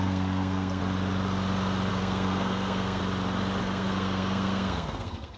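A Toro Recycler mower's single-cylinder Briggs & Stratton engine running steadily at an even speed. About four and a half seconds in it is cut off and winds down, its pitch dropping as the sound fades away.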